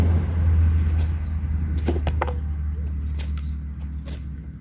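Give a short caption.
Curved grafting knife shaving a green walnut scion: a scatter of short cuts and scrapes of the blade on the wood.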